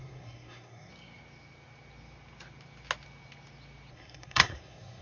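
Two sharp clacks from a Kenmore canister vacuum cleaner being pried at to get a part off, one about three seconds in and a louder one about a second and a half later.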